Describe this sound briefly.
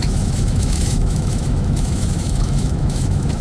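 Airliner cabin noise: a steady low rumble with scattered light rattles and clicks.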